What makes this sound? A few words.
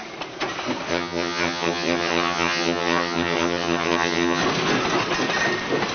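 steam locomotive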